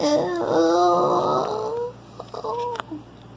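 A person's voice giving a long, drawn-out wordless cry of dismay lasting about two seconds, then a shorter second cry.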